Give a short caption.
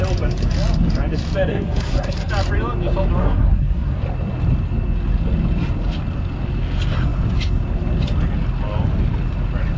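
Steady low rumble of a boat running at trolling speed.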